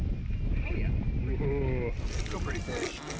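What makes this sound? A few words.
fish splashing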